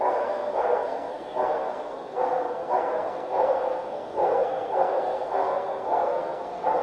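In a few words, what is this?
dog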